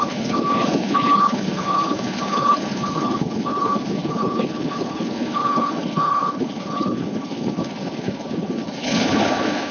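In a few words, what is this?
backup alarm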